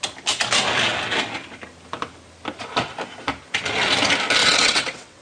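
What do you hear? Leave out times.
Plastic toy clicking and clattering from a Take-n-Play roundhouse shed being handled: its turntable turned and its doors worked by hand.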